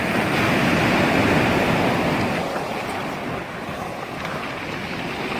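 Sea surf breaking and washing up a pebble beach, with wind buffeting the microphone. The noise is strongest for the first couple of seconds, then eases.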